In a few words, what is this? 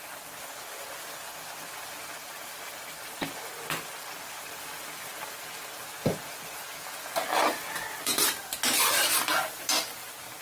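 wok stirring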